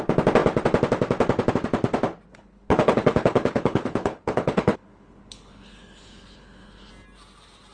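Hammer rapidly tapping a metal logo stamp into leather, about ten strikes a second, in two long runs and a short third one. About five seconds in, a small handheld rotary tool starts running quietly with a steady whine as it works the leather edge.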